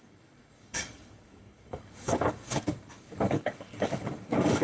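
Items being handled and shifted by hand: a single click about a second in, then rustling with light knocks and clatter that grows busier and loudest near the end.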